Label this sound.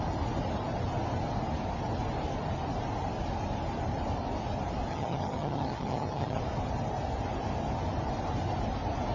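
floodwater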